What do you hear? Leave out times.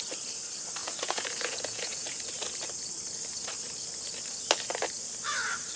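A steady, high-pitched chorus of insects in a summer garden, with crackling and rustling of leaves as the cabbage head is cut and handled.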